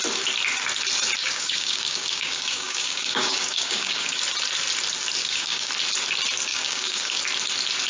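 Chicken kababs deep-frying in hot oil in a kadai: a steady crackling sizzle as the pieces cook, with a metal spoon stirring them in the pan and one sharper knock about three seconds in.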